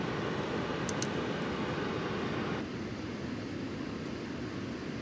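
Steady rushing noise of strong wind against the tent. Its tone drops abruptly, first about two and a half seconds in and again near the end.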